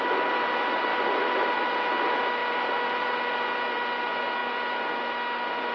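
Electric brushless motor and propeller of an FPV flying wing, heard from the onboard camera in flight: a steady whine at constant pitch over rushing air noise.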